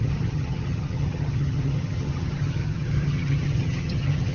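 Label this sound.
background rumble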